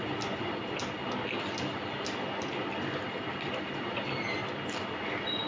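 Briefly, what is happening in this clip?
Eating by hand: fingers squishing rice with fish curry and crunchy chanachur on a steel plate, and chewing.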